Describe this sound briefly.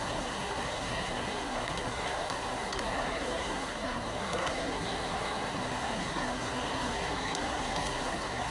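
Steady street din around a parked Renault Camiva fire truck: a vehicle engine running steadily, with people talking nearby. No siren is sounding.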